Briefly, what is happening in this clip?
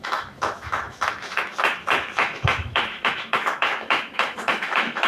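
Audience clapping.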